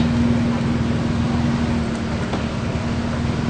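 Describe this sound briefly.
Steady low mechanical hum holding one constant pitch, like a small motor running, with a few faint ticks on top.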